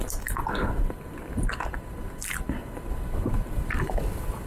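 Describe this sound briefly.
A person chewing a mouthful of food close to a clip-on microphone.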